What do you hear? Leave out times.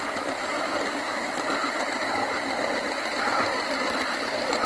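OO gauge model train running along a garden track, heard from on board: a steady whir from its small electric motor and the rattle of its wheels on the rails, with occasional faint ticks.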